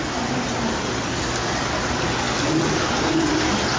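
Steady hiss of a large indoor hall's room tone, with faint distant voices about two and a half seconds in.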